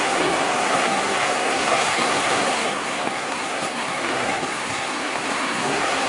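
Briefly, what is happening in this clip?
A row of fountain fireworks (gerbs) spraying sparks with a steady hiss.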